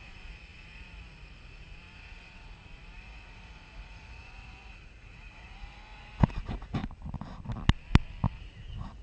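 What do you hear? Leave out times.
A distant motor drones with a slowly wavering pitch over a steady high hiss.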